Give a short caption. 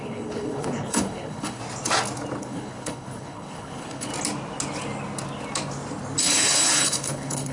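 Light metal clicks and rattles from a wall light switch and its small terminal screws being handled.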